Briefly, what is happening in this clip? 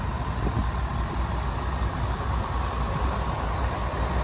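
John Deere 4230 tractor's six-cylinder diesel engine running as the tractor is driven.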